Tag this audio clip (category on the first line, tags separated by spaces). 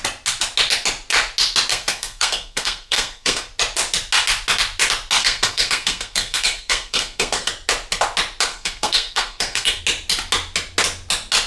Sound effects > Human sounds and actions
Applaud Applauding Applause AV2 clap clapping FR-AV2 individual indoor NT5 person Rode solo Solo-crowd Tascam XY